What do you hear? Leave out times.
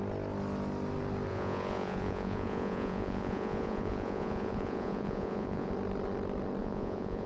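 Yamaha Mio scooter's single-cylinder four-stroke engine running under way at a steady speed, heard from the rider's seat over road and wind noise.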